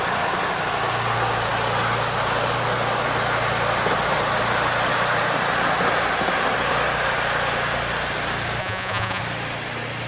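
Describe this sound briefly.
Live steam garden-railway locomotive running, with a steady hiss of steam and exhaust.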